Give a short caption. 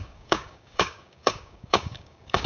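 Batoning firewood: a wooden baton knocking on the back of a knife blade driven into a piece of wood to split it. A few scattered knocks come first.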